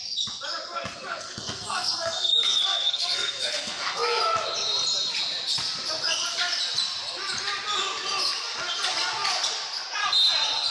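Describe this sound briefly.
Basketball game sounds in an echoing gym: a ball dribbling on a hardwood court, players' and spectators' voices, and several short high-pitched squeals through the play.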